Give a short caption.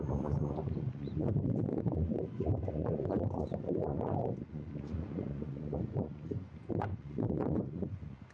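Strong wind buffeting a phone's microphone.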